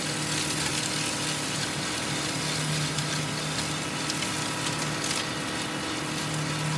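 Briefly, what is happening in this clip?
John Deere tractor engine driving a Titan 60-inch flail mower through its PTO shaft while the flails mulch brush. The steady hum swells in stretches as the mower takes on load, with a few sharp cracks from woody stems being struck.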